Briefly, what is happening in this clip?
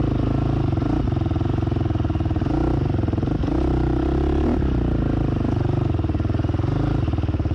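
Dirt bike engine running hard on a wooded trail, its pitch rising and falling repeatedly as the throttle is worked over uneven ground.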